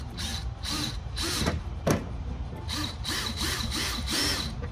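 Cordless drill driving screws in a series of short trigger bursts, its motor whirring up and cutting off each time, with a sharp click about two seconds in.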